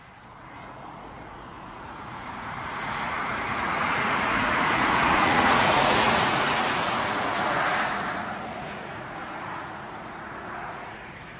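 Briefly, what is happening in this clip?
A 2009 BMW 750Li driving past at speed.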